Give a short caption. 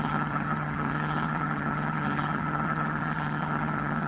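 Air Command gyroplane's engine running steadily at an even speed, with no change in pitch, as the gyroplane rolls along the ground.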